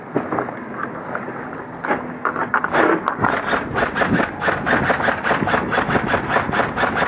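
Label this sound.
airsoft gun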